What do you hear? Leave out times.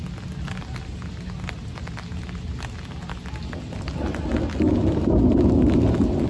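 Thunder rumbling.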